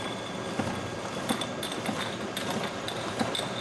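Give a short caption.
Automatic jar labeling machine running: conveyor, feed screw and wipe-down brush motors make a steady mechanical clatter with many small clicks.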